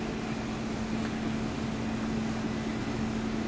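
A 32-pound house cat gives a brief snort right at the start, over a steady low hum.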